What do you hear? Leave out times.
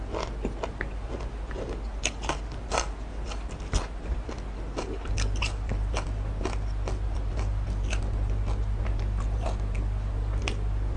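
Close-miked crunching and chewing of crispy fried wontons.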